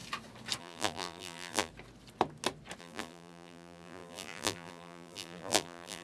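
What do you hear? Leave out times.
Hard plastic trading-card cases clicking against each other as a stack of cased cards is flipped through one by one.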